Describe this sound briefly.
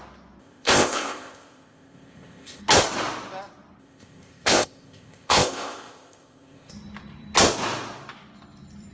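Handgun fired repeatedly in an indoor shooting range.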